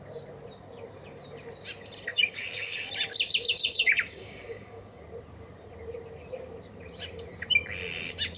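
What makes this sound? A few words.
bird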